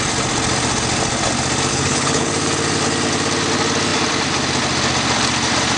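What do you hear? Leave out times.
Kohler 725 cc V-twin four-stroke engine of an ultralight trike, running at a steady low speed.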